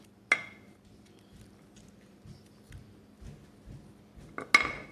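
White ceramic spoon clinking against the rim of a ceramic ramekin as spice powder is tapped off into it: two sharp ringing clinks, one about half a second in and a louder one near the end, with a few soft knocks between.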